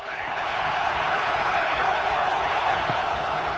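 Football stadium crowd noise heard through a TV broadcast, a steady loud din that fades in quickly at the start.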